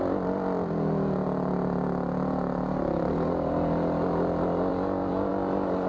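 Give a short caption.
Dirt bike engine running while riding a trail.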